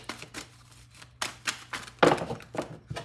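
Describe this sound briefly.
Deck of tarot cards being shuffled by hand.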